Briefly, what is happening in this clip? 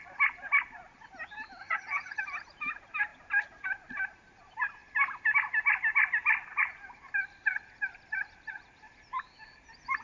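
A flock of Gould's wild turkeys calling, in quick runs of short repeated notes that go on almost without pause.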